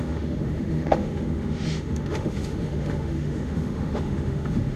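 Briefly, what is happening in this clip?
Steady low rumble of wind and lake water around a small fishing boat.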